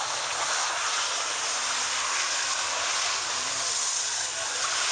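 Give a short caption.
BMW E36 drifting in circles: its rear tyres spin on the wet pavement with a steady loud hiss, over an engine held at high revs whose pitch rises and falls.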